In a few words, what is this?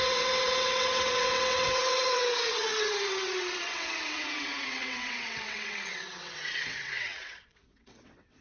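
power drill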